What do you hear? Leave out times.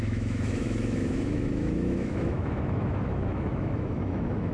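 Suzuki DR650's single-cylinder four-stroke engine running steadily while the bike is ridden along a dirt and gravel track.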